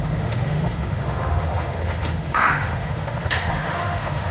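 Pot of greens at a rolling boil, bubbling steadily. A ringing metal clink sounds about two and a half seconds in, and a sharper click a second later, as a utensil goes into the steel pot.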